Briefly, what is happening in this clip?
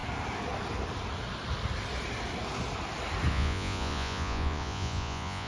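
Street traffic on a wet, slushy road: tyres hissing through water as cars go by.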